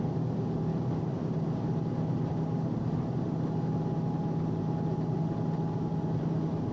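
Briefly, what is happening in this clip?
Steady road and engine drone heard inside a vehicle's cabin at highway speed, about 67 mph.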